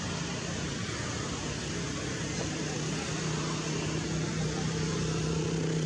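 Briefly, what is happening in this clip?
A motor vehicle's engine hums steadily over a constant hiss.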